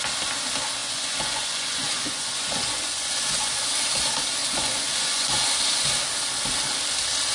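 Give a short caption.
Julienned squash sizzling steadily in oil in a nonstick wok while being tossed with two wooden spatulas, with a few light clicks of wood against the pan.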